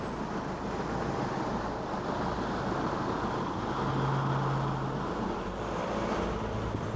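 Steady low hum of road traffic and an idling car at a standstill. About halfway through, another car passes close by, its sound swelling and then fading.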